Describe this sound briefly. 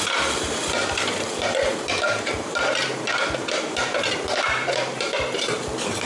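Thick blended curry-paste and fish mixture poured from a plastic blender jug into a steel saucepan of coconut milk.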